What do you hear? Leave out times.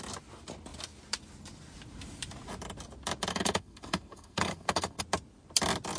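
Plastic interior trim being pulled and pried at a car's centre console: irregular clicks, knocks, rattles and scrapes of plastic against plastic.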